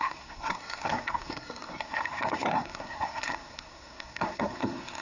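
Plastic shark-fin car antenna being handled on the metal car roof: scattered clicks, taps and light scrapes, with a few sharper knocks about half a second in, near the middle and near the end.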